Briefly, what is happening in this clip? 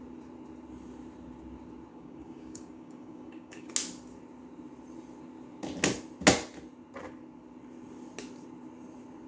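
KingArt mini marker caps being pulled off and snapped back on as markers are swapped.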